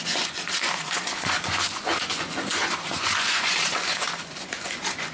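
Yellow padded paper mailer being pulled open by hand, crinkling and rustling in a quick run of short crackles.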